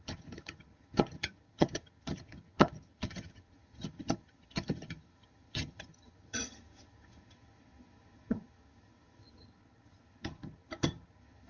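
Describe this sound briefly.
Chef's knife dicing a red chili pepper on a plastic cutting board.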